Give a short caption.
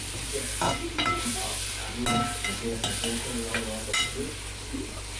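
Sliced onions and green chillies sizzling in hot coconut oil in a steel pan while a steel spoon stirs them, with several sharp ringing clinks of the spoon against the pan.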